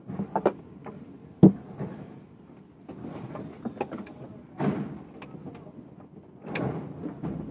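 Steel hand tools clicking and scraping on the valve rocker arms of a stopped engine as a tappet adjusting screw and its locknut are loosened and turned for valve clearance adjustment. There are several sharp metallic clicks, the loudest about 1.5 s in and another near the end.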